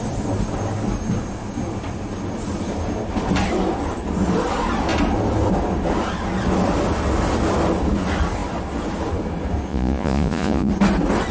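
Moving train running along the track: a steady low rumble with sharp wheel knocks, several of them close together near the end.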